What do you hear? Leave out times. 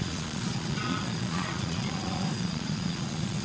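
Outdoor ambience: a steady low rumble with short, scattered bird calls, like those of ducks or geese.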